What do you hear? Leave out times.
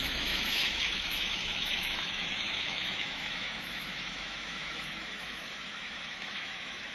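Vehicles driving away on a wet road: a steady hiss of tyres on wet asphalt with a low engine rumble, fading gradually.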